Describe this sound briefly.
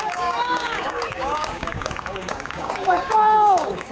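Baseball players and teammates yelling and cheering.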